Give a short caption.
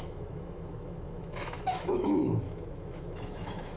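Hands handling tools and parts at a repair bench.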